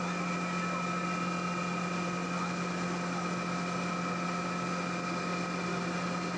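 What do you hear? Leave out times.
Rice husk grinding plant running: the belt-driven husk grinder and its cyclone blower make a steady, loud machine hum with a constant high whine above it.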